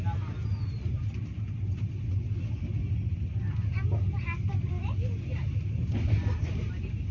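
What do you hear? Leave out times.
Mandovi Express passenger coach running at speed, heard from inside: a steady low rumble of the wheels on the rails, with people talking in the carriage.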